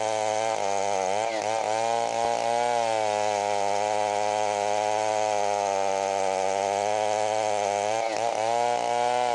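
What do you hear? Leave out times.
Large two-stroke chainsaw running under load while cutting a big hardwood log into boards, its engine pitch rising and dipping again and again.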